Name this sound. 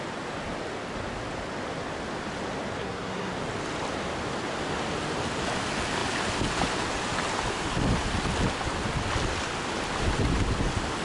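ocean waves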